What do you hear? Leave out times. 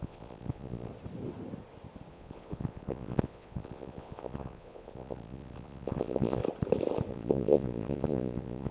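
Bicycle riding over rough, cracked sea ice: a constant rapid clatter of knocks and rattles as the tyres bump across the uneven ice, louder in stretches.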